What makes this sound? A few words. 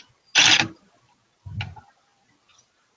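camera shutter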